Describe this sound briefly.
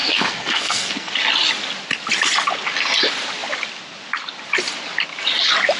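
Water splashing and dripping at the water's edge in short, irregular bursts, with light clicks and knocks of tackle between them.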